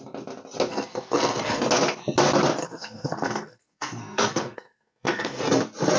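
Rusty exhaust manifolds and steel header tubes clanking and rattling against a sheet-metal worktable as they are handled and set down: a run of irregular metal knocks with brief pauses, loudest about two and a half seconds in.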